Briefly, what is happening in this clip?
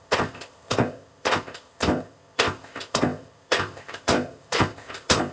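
Chiropractic drop table's lumbar section dropping with a thunk under thrusts on the lower back.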